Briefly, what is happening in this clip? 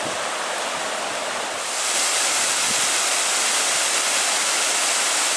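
Steady rush of a shallow mountain stream running over rocks.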